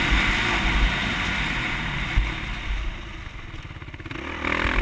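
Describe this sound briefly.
Motocross bike engine ridden hard on a dirt track, heard from a camera mounted on the bike: the engine revs up and eases off again and again as the throttle is worked.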